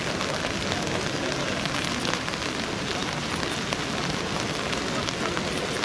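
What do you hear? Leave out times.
Steady rain falling, with many small drops ticking on hard surfaces.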